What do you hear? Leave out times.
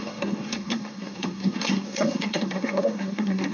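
Scattered small clicks and knocks of hands working at the mounting of a Sidepower bow thruster motor, metal fittings handled and tapped, over a steady hum.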